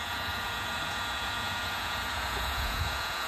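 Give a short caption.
Milwaukee M18 cordless heat gun's blower running, a steady airy hiss with a faint whine.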